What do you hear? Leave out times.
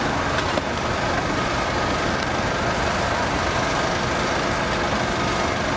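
Steady running noise like a small engine, with a dense hiss, and a few light clicks.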